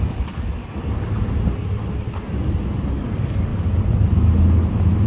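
A car engine running close by over street traffic noise: a steady low rumble that grows a little louder and more tonal over the last couple of seconds.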